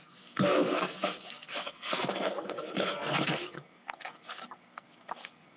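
Cardboard trading-card hobby boxes being slid and lifted by hand out of a cardboard shipping case: scraping and rustling for about four seconds, then a few light taps.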